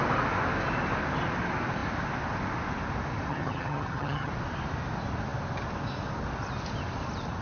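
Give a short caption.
A car passing on the street.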